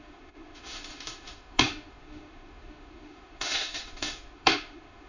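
Go stones being set down on a board with sharp, hard clicks: one about two seconds in, a quick run of clicks around four seconds, and one more shortly after.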